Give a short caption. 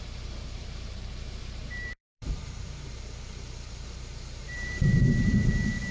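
Muddy floodwater rushing and cascading over rocks in a rain-fed torrent, a steady rushing noise.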